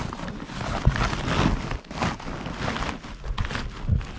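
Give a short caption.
A woven plastic sack rustling and crinkling as it is handled and filled with loose dry soil by hand, with a few dull low thuds.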